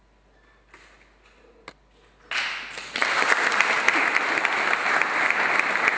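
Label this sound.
audience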